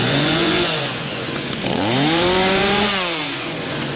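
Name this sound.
chainsaw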